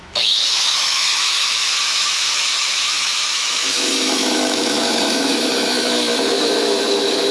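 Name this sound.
angle grinder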